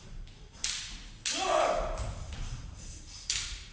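Stage swords clashing in a choreographed sword fight: three sharp clacks, the first two about half a second apart and the third about two seconds later, each with a brief ring or echo after it.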